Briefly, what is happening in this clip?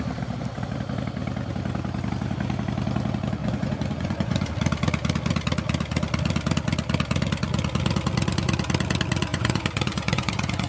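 A Harley-Davidson CVO Breakout's 110-inch Screamin' Eagle V-twin idling with an even, loping pulse through Vance & Hines big radius pipes, which are loud.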